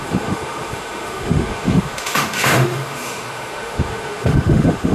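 Woodworking noises from building a cabinet: irregular knocks and bumps of wood being handled, with one short hissing burst and a thump near the middle.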